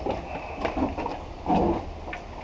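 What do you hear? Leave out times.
Kayak paddle and hull knocking and scraping against the stone walls of a narrow tunnel as the kayak is pushed backwards by hand, with irregular knocks and scrapes.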